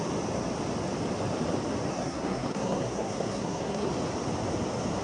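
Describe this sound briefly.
River water rushing steadily, a continuous even roar.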